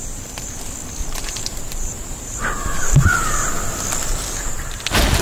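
A single harsh bird call lasting just over a second, about two and a half seconds in, over a steady high insect drone, with a few soft low knocks.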